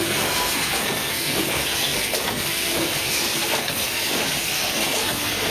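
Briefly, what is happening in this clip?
High-speed spout pouch welding and sealing machine running: a steady, dense clatter and hiss of mechanical parts at work over a low hum.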